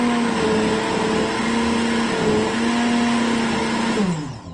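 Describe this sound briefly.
Countertop jug blender re-blending a strawberry-banana smoothie that still has whole strawberry lumps in it.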